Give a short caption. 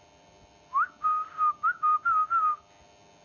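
A person whistling short, rising notes to call a puppy.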